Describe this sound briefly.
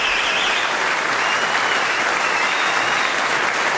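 Sustained applause from a large concert-hall audience, a dense even clapping with a few short high whistles cutting through now and then.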